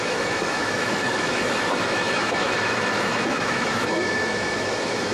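Steady turbine noise on an aircraft flight line: an even roar with a high, constant whine held over it.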